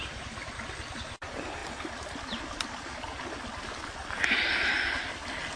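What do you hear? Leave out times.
A creek trickling steadily, with scattered rustles and snaps of leaves and stems as the vegetation is handled.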